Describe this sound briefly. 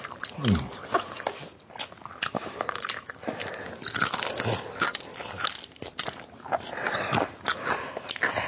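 Close-miked biting and chewing of crispy fried chicken, the crust crunching and crackling in many irregular snaps.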